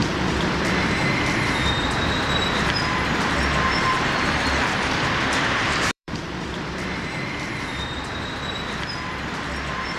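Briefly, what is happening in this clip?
Busy city road traffic: a steady rush of passing cars, buses and motorbikes.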